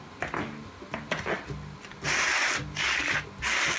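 Footsteps scuffing on a concrete yard: three long, even scrapes in the second half, about one every 0.7 seconds.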